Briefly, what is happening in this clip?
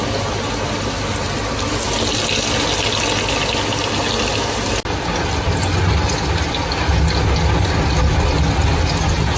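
Flour-coated eggplant deep-frying in hot oil in a steel saucepan.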